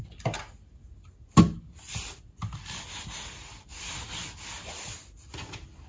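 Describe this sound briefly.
Hands sweeping across the cloth surface of a large gaming mouse pad, a steady rubbing hiss.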